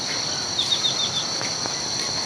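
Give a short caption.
Insects trilling steadily at a high, even pitch.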